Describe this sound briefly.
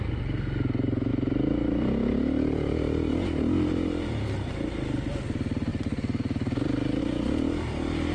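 Vintage vehicle engine running under way, its pitch rising and falling with changes in throttle and gear.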